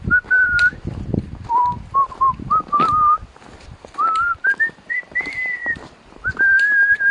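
A man whistling a tune while walking downhill, a single clear wavering note line forming phrases. Irregular soft knocks of footsteps and trekking-pole taps in snow run underneath.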